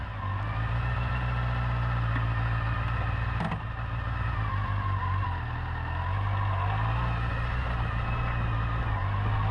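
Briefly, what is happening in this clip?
Honda CB-1's 400 cc inline-four motorcycle engine heard from the handlebars while riding.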